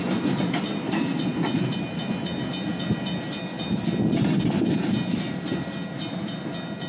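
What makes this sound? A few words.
freight train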